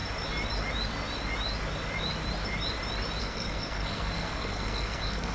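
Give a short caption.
Frogs calling at night in rapid, repeated chirps.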